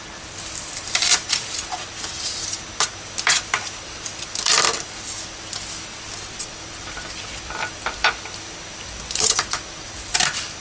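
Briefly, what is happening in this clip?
A kitchen knife slicing an onion on a plastic cutting board, each cut ending in a sharp tap of the blade on the board.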